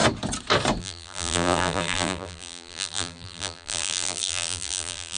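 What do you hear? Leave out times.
Dry bamboo strips and slats clicking, rattling and rustling as they are threaded and tied by hand into an overhead bamboo lattice.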